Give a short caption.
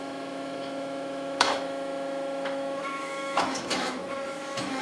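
Forging press running with a steady hum that strengthens and weakens as it loads, over irregular sharp knocks as the dies squeeze red-hot axe steel to draw out the beard of a sloyd axe.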